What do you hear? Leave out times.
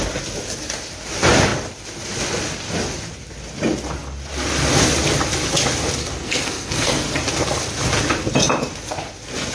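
Woven plastic sacks being handled and filled with demolition rubble: rustling and scraping, with sharp knocks and thuds scattered through, several of them loud.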